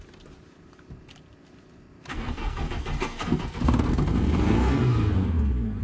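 Volkswagen Polo engine started with the key. The starter cranks for over a second about two seconds in, the engine catches, and it is revved up and down.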